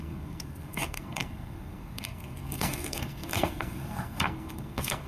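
Paper handling: orange sticky notes and dictionary pages rustling and crackling under the hands, heard as a scatter of sharp crackles and clicks. The loudest come a little past two and a half and three and a half seconds in.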